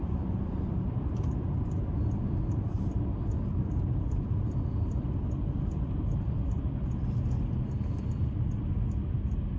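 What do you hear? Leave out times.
A car driving.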